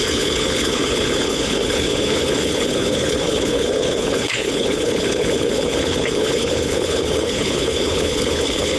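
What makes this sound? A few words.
kettle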